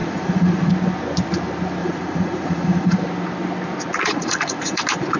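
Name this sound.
test probes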